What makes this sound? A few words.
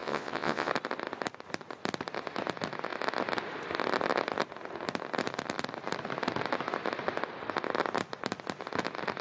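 fireworks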